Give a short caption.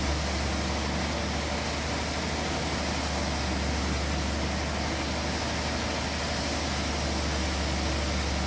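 Large log band sawmill running steadily, a constant loud low hum with mechanical noise over it.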